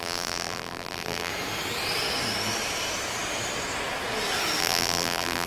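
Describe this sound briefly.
Electric 1/10-scale RC cars' brushless motors whining, the pitch climbing several times as the cars accelerate on the straights, over a steady hiss of tyres on concrete.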